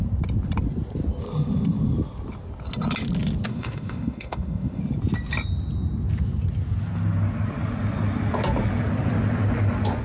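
Metal clinks and rattles from a trailer tongue jack's foot and its safety pin being handled and pulled, over a steady low rumble.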